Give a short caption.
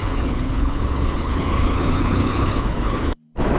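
Motorcycle riding noise: wind rushing over the microphone with engine and road rumble underneath.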